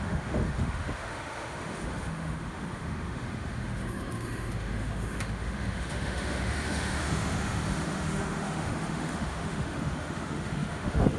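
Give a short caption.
Road traffic heard from a moving bicycle.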